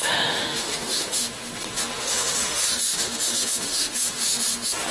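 Watercolour brush stroking and flicking on paper in a quick run of short strokes, busiest from about two to five seconds in.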